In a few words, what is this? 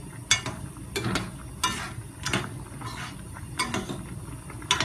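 spoon and pan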